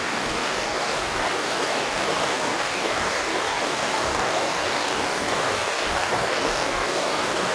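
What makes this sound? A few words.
creek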